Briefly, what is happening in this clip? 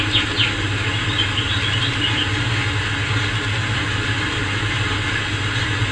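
A steady low mechanical hum.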